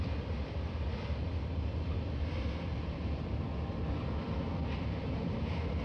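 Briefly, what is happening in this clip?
HO scale model freight train rolling past, its freight cars' wheels clattering steadily on the rails over the low drone of the lead EMD diesels' sound-decoder engine sound.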